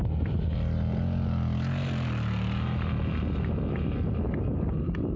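Off-road rally jeep's engine running hard at high revs as it races along a sandy track, the engine note strongest about one and a half to two and a half seconds in, with a steady rushing noise throughout.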